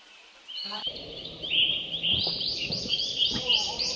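Forest ambience of high-pitched wildlife calls. A steady high drone fills the first second, then a run of repeated chirps comes at about three a second, with a few faint knocks.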